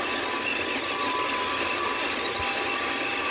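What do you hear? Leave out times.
Water boiling.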